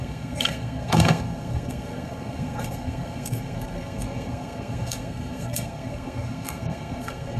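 A hot glue gun set down on the table with one loud knock about half a second in, then faint scattered clicks of hands pressing and handling a metal hair clip glued to a ribbon bow, over a low steady hum.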